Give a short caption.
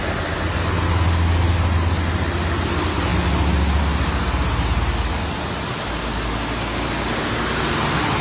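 Road traffic on a wet, flooded road: a steady hiss of tyres on water with a low engine hum.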